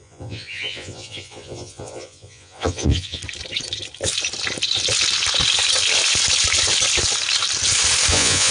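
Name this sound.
frying food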